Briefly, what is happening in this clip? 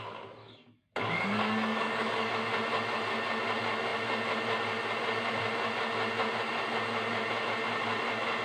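Panasonic countertop blender grinding a watery spice paste, after a couple of knocks as the jar is set on its base.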